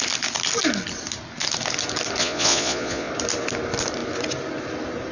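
Trading-card pack wrapper being torn open and crinkled in the hands: a quick run of sharp crackles that thins out after about four seconds.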